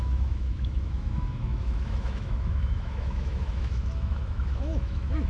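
Steady low wind rumble on the microphone, with a little water splashing and dripping near the end as a woven bamboo scoop basket is lifted out of shallow pond water.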